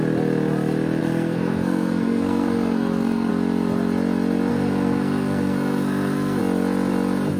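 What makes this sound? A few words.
motorcycle engine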